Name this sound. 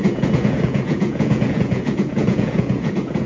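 electric train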